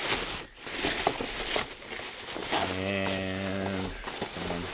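Thin plastic bag rustling and crinkling as a boxed Funko Pop figure is pulled out of it. About three seconds in, a man's low drawn-out voice holds one steady note for just over a second, followed by a shorter one.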